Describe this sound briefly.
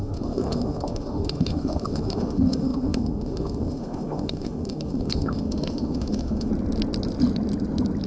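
Underwater reef ambience.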